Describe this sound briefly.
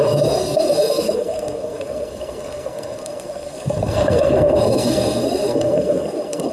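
Scuba diver breathing underwater through a regulator: each breath brings a hiss from the regulator and a gurgling rush of exhaled bubbles.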